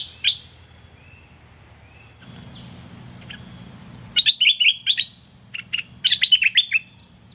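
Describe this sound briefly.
Caged decoy bulbul calling in loud bursts of rapid, chattering notes, with softer single notes in between.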